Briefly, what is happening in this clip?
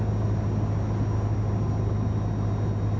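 A Cessna 172's piston engine and propeller drone steadily, heard inside the cabin.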